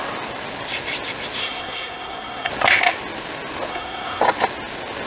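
Small paper-craft pieces handled on a cutting mat: light rubbing and rustling, a sharp knock about halfway through, and two softer taps near the end.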